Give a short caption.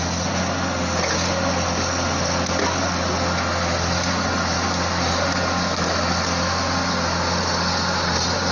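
Timberjack forest harvester's diesel engine running steadily under load while its hydraulic boom swings the harvester head.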